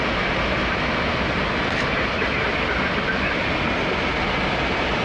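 Steady rush of airflow and engine noise inside a Boeing 767 flight deck on approach, with a single short click about one and a half seconds in.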